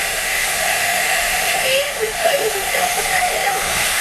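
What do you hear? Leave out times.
Lizz rotating hot-air brush blowing air steadily, its bristle head not yet set turning.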